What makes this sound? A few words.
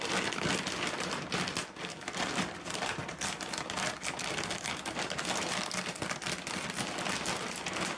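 plastic bag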